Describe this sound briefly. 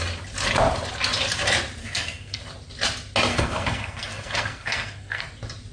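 Wooden spatula stirring pasta and broccoli in liquid in a large metal pot, with repeated scrapes and knocks against the pot.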